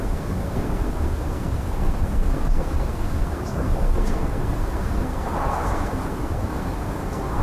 berlin: friedelstraße - the city, the country & me: night traffic
cyclists, passers by and the traffic sound of kottbusser damm in the distance
the city, the country & me: january 12, 2012